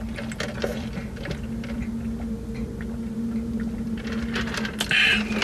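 A man drinking lemonade through a straw from a large paper drink cup: quiet sips and small cup clicks, then a brief louder slurp and rattle of the cup about five seconds in as the cup is tipped up, over a steady low hum.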